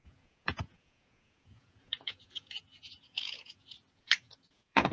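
Sparse clicks and taps of keys being pressed, with a sharper double click about half a second in and scattered lighter taps after it. A man starts speaking near the end.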